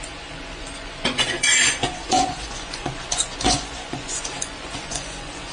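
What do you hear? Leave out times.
A stainless steel bowl knocking and clinking as a ball of stiff dough is handled and turned in it by hand.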